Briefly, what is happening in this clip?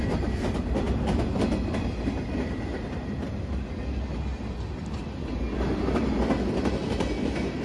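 Norfolk Southern freight train passing close by: its EMD SD40-2 and SD60E diesel locomotives go by working at full power with a deep engine rumble.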